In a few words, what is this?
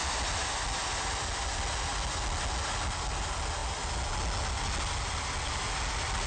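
jet engine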